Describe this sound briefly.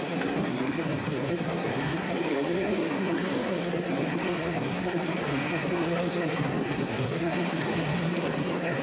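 Union Pacific freight train's coal cars rolling past at speed: a loud, steady rumble and clatter of steel wheels on the rails, with faint high ringing tones.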